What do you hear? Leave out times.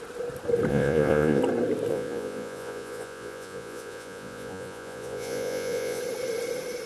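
Scuba diver's regulator breathing underwater.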